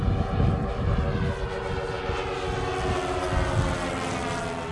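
Radio-controlled twin-engine scale model of a Nakajima J1N Gekko flying overhead, its propeller engines droning steadily with the pitch falling slowly as it passes.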